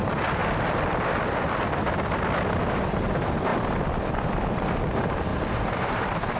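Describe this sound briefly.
Sonalika 47 hp tractor's diesel engine running steadily under way along a road, with wind buffeting the microphone.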